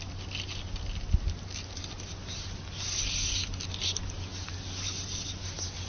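Scratchy rubbing and handling noise from fly line and rod during a cast, over a low steady hum, with a single dull thump about a second in.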